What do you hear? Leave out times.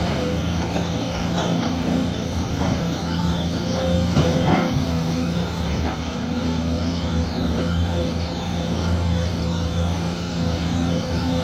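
Heavy diesel engines of a Cat 340D hydraulic excavator and a dump truck running steadily while the excavator loads coal into the truck.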